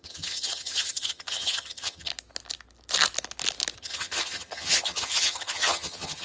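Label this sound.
card pack wrapper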